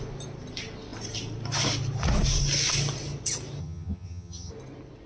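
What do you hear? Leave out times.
Scattered light clicks and scuffs of a golden retriever puppy moving and playing on a tile floor.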